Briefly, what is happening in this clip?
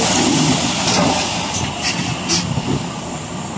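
Dump truck engine running steadily while the hydraulic hoist tips the loaded bed.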